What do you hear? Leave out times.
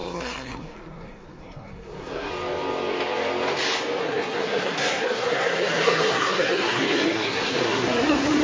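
MotoGP racing motorcycle engines at high revs across several shots.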